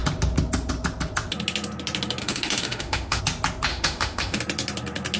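Hands patting the skin of the face: a fast, dense run of light slapping taps, many per second.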